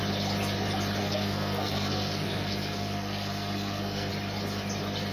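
Aquarium sump system running: water trickling and splashing steadily through the overflow and sump, over a steady low hum.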